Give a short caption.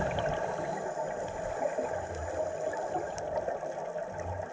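Underwater sound on a scuba dive, picked up by a camera in its housing: a steady muffled wash with low bubbling rumbles that swell and fade several times, from divers' regulator exhaust bubbles.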